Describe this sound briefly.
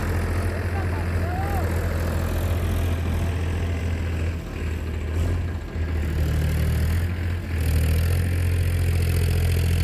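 Powertrac Euro 45 tractor's diesel engine running under load as the tractor works to get out of deep loose sand; its steady low note shifts in pitch and level several times.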